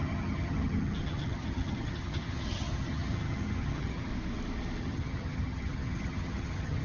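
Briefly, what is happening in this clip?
Inside a Solaris Urbino 12 city bus on the move: engine and road rumble running steadily throughout.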